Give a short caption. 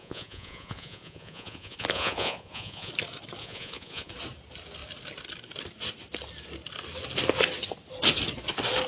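Scissors snipping through a sheet of paper stickers, with the paper rustling and crinkling as it is turned: irregular small clicks and rustles throughout.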